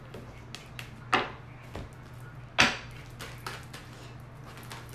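Tarot cards being shuffled and handled by hand: light card clicks throughout, with two louder swishes of cards about a second and a half apart.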